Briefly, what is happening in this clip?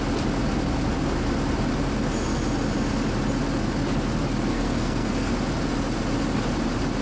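Steady street noise of streetcars and road traffic running along a city tramway, an even rumble with a few faint clicks.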